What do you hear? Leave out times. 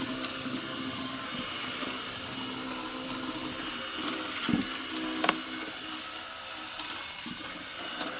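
Roomba robot vacuum running in cleaning mode.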